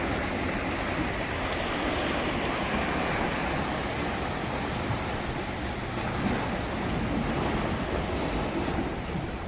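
Sea surf washing and splashing over shoreline rocks, a steady rushing wash.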